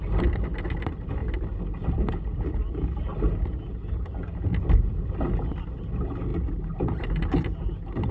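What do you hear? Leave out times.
Gusty wind buffeting the microphone of a boat-mounted camera over choppy water, with water splashing against the hull and a few brief knocks.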